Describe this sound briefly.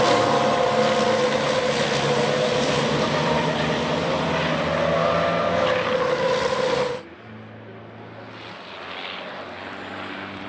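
Race trucks' diesel engines running hard as they pass at speed.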